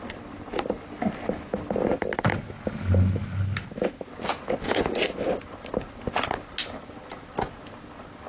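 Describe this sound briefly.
A baby eating finger food: scattered small wet mouth smacks and chewing clicks.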